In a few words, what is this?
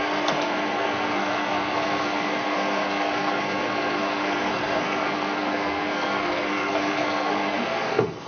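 washing machine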